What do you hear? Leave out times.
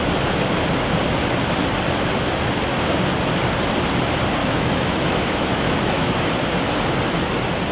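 Steady rushing of a waterfall and river cascading over boulders.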